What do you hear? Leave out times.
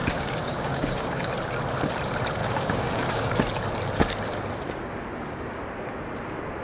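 A small stream of water running and trickling, with a few footsteps on rock.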